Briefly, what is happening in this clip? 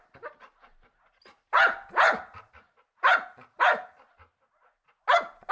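Golden retriever barking over and over: short, sharp barks, singly and in quick runs of two to four, with brief pauses between.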